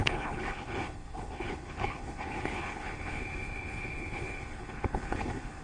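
Muffled wind rush on a camera's microphone in flight under a tandem paraglider. A few sharp clicks at the start, and a faint high steady tone for about two seconds midway.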